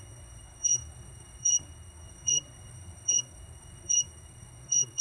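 The clock kit's board-mounted buzzer gives about eight short high beeps, roughly one every 0.8 seconds, then two in quick succession near the end. The beeps come as the buttons are pressed to step through the clock's setting menu.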